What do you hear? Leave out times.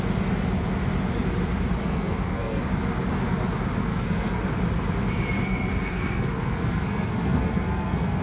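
MTR Tung Chung Line A-Train electric multiple unit running and braking into a station: steady wheel and running rumble, with the traction motor whine falling in pitch as the train slows.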